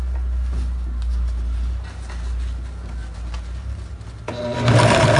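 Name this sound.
sewing machine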